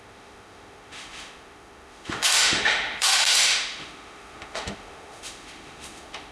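10 m match air pistols firing in the final: two sharp pops about a second apart, each with a short echoing tail, followed by a few fainter clicks.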